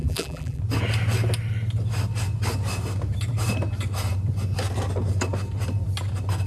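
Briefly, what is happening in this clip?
Telescoping antenna mast being pushed up by hand, its sections rubbing and scraping as they slide, with many small clicks and knocks.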